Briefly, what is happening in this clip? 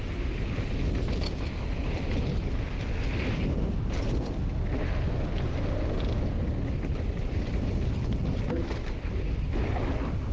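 Wind buffeting the microphone and tyres rumbling over a dirt trail as a mountain bike descends at speed, with scattered knocks and clatters from the bike.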